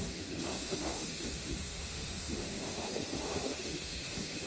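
The jet engines of an Airbus A320 taxiing, a steady high whine over hiss and a low rumble.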